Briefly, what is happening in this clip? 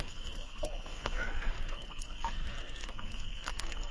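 Water splashing and sloshing as a hooked brown trout thrashes at the surface of a small stream.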